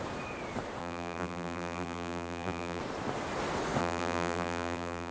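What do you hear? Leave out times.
Sea surf washing onto a sandy beach, with wind. A few faint, short high calls sound above it.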